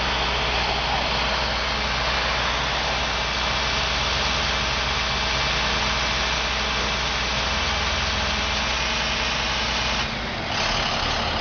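Boom truck's engine idling steadily, a low hum under a constant hiss; the sound dips briefly near the end.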